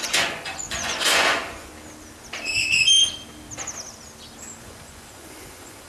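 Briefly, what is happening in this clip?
Songbirds chirping in short repeated phrases.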